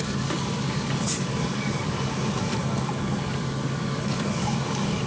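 Self-serve soda fountain dispensing a drink into a paper cup, a steady pour over the machine's constant hum, with two short hisses, one about a second in and one near the end.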